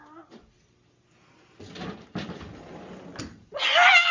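Shuffling and a sharp clack at the patio door, then near the end a cat's loud, high, wavering meow.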